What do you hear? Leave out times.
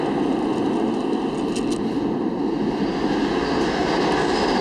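R62-series subway train on the 1 line approaching and running into the station.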